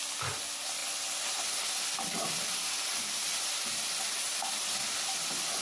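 Shredded chicken filling sizzling in a metal pot while corn is stirred in with a spoon, with a few short scrapes of the spoon against the pot.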